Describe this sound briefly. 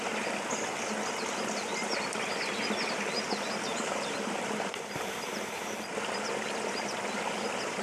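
Steady rush of flowing water, like a stream trickling, with small birds chirping and trilling now and then over it and a faint low hum underneath.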